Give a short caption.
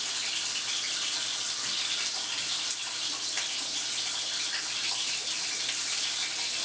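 Flour-dredged chicken breast sizzling steadily in hot olive oil in a cast iron skillet, with occasional small crackles.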